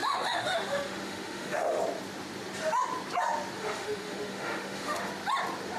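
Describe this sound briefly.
Many shelter dogs barking, yipping and whining together in the kennels, overlapping without a break, over a steady low hum.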